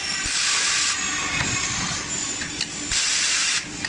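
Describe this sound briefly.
CNC automatic screw drilling and fastening machine at work.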